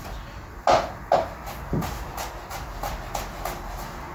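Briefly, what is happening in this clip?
Kitchen knife chopping garlic on a cutting board: irregular knocks of the blade striking the board.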